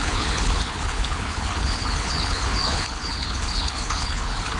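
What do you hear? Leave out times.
Outdoor nature ambience: small birds chirping in repeated short, high notes over a steady rushing noise with a low rumble.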